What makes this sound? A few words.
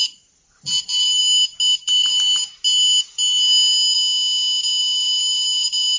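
Geiger counter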